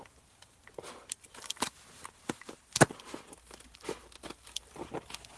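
Cardboard shipping box being cut open by hand: irregular scrapes, crinkles and small taps from the blade working at the packing tape and cardboard, with one sharp knock a little over two and a half seconds in.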